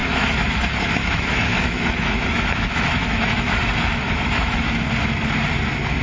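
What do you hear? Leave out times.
A vehicle engine running steadily under continuous traffic and road noise.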